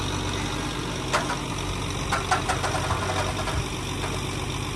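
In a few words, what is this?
tractor engine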